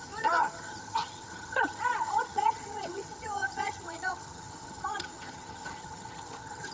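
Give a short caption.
A steady, high-pitched insect chorus runs throughout.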